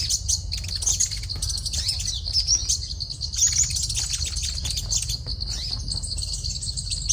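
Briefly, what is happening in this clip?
Sunbirds chirping.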